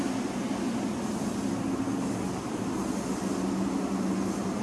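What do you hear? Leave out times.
Paint spray booth running while a truck frame is spray-painted: a steady loud drone from the booth's ventilation fans with two low hums and the hiss of the spray gun's air.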